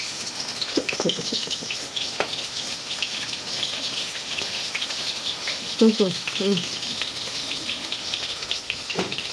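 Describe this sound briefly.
Onion pakoras frying in a wok of hot oil: a steady, dense sizzle with sharper crackles and pops now and then.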